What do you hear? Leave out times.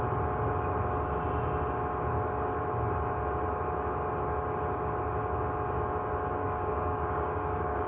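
Steady machine hum: several held tones over a low rumble, unchanging throughout.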